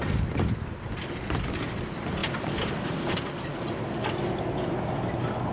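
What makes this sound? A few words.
pickup truck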